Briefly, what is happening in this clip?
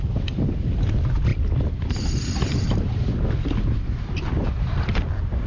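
Wind buffeting the microphone on a small boat at sea, with a steady low rumble and scattered knocks and clicks.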